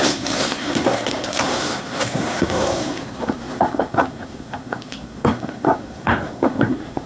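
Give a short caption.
A cardboard box being opened by hand: fingernails scratching and clicking at the packing tape.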